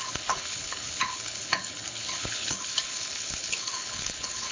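Freshly added sliced onions frying in hot oil in a kadai, sizzling steadily, while a metal spatula stirs them and scrapes the pan with irregular sharp clicks.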